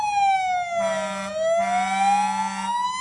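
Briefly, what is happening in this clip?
Fire truck siren sounding a slow wail.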